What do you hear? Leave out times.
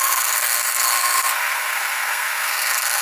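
Wood lathe with a tool shear scraping the side of a spinning spalted beech bowl blank: a steady scraping.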